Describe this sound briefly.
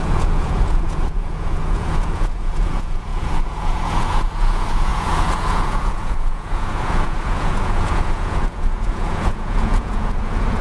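Steady road noise inside a car's cabin at highway speed: a continuous low rumble of tyres and engine with a broad hiss of wind and road.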